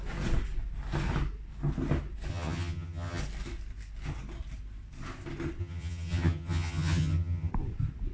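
Irregular rustling and handling noises from someone rummaging for a jig head, with a sharp knock about seven seconds in.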